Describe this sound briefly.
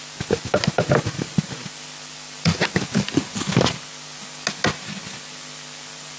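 Papers and a book being handled on a lectern.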